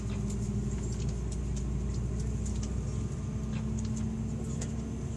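Steady drone inside the passenger cabin of an Airbus A330-200 on the ground: a low rumble with a few steady hums, and faint scattered clicks.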